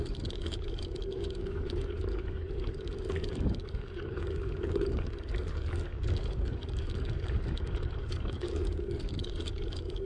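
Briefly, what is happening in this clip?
Gravel bike rolling over a rough dirt track, its tyres crunching and rattling on loose stones, with wind rumbling over an action camera's microphone.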